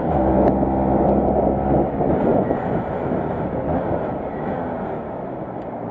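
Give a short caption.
Vespa 125 Super's two-stroke single-cylinder engine, heard from on board the moving scooter: its note climbs steadily in pitch, drops back and climbs again, over and over.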